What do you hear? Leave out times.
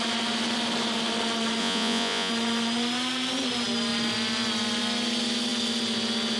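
DJI F450 quadcopter's brushless motors and propellers buzzing loudly in flight, heard from the phone riding on the frame.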